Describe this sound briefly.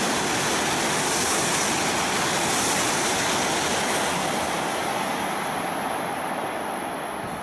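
Hokuriku Shinkansen E7/W7-series bullet train passing through a station at speed without stopping.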